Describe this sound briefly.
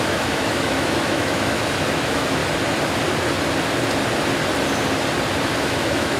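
Heavy monsoon rain pouring steadily, an even hiss, with the rush of a muddy, flooded stream beneath it.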